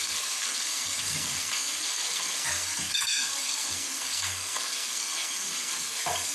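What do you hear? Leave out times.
Sliced onions sizzling in hot oil, a steady hiss as they fry toward light golden brown, with a wooden spoon stirring them.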